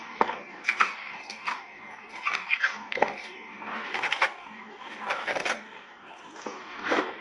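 Close-up chewing and biting of a buckwheat cupcake coated in matcha powder: a run of irregular small crackles and clicks.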